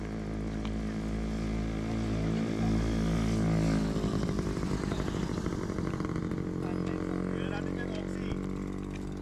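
An engine running steadily, swelling to its loudest about two and a half to three and a half seconds in, then running on with a rougher, pulsing note.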